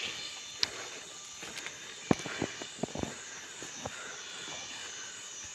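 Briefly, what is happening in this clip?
Insects chirring steadily, with scattered footsteps and knocks on a dirt path.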